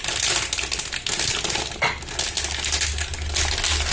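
A clear plastic bag around a model kit's two hull halves crinkling and crackling in irregular bursts as it is held and handled.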